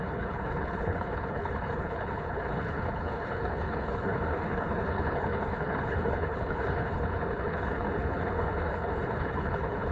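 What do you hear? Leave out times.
Polaris Sportsman 570 ATV's single-cylinder engine running steadily under way, heard from a camera mounted on the machine, with the rumble of riding.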